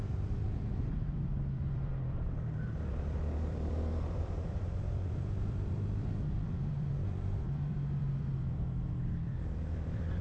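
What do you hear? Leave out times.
Onboard sound of a VT250 rental go-kart's engine running hard on track, its pitch rising and falling again and again as it accelerates down the straights and lifts for the corners.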